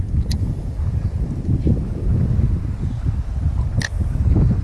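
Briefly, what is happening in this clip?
Wind buffeting the microphone, a steady low rumble.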